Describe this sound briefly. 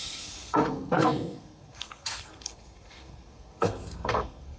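Metal parts being handled on a Magnabend electromagnetic sheet metal brake: a clamp bar and a metal strip knocked and set down on the machine, giving about five sharp clanks.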